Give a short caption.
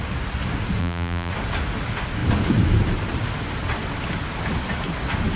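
Steady rain.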